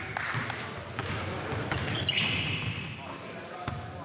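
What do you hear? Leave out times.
A basketball being dribbled and bounced on a hardwood gym floor amid players' voices and calls, echoing in a large gymnasium.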